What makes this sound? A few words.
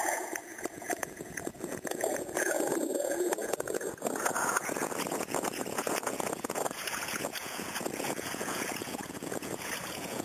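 water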